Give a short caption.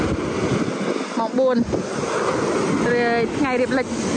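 Wind buffeting the microphone over small waves breaking on a sandy beach, a steady rushing noise.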